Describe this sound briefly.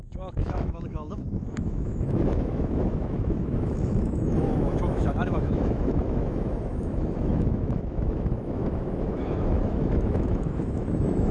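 Wind buffeting the microphone: a steady, loud, low rumble.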